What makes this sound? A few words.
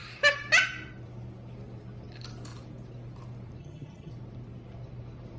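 child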